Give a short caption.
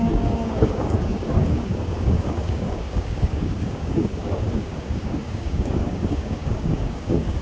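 Thunderstorm.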